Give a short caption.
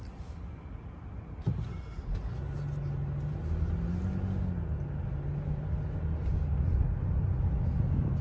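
Mercedes GLS 400d's 3.0-litre inline-six diesel heard from inside the cabin. It hums quietly at a standstill.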